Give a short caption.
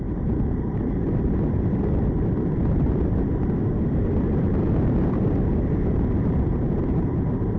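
Steady wind rush on a bike-mounted action camera's microphone, with tyre and road noise from a tandem bicycle rolling at speed on asphalt.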